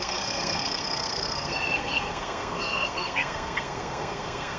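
Large flock of wild budgerigars chattering over a waterhole, a dense mass of calls. A rapid high trill runs through the first second or two, and a few short clear whistled notes sound around two to three seconds in.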